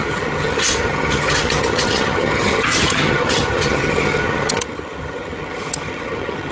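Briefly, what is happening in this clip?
A cat jumping onto and climbing a plush cat tree with sisal-wrapped posts: a few thumps, knocks and claw scrabbles.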